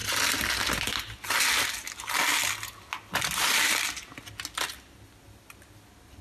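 Coarse salt crystals pouring from a plastic bag onto pork belly skin, with the bag crinkling, in several rustling bursts that stop about four and a half seconds in.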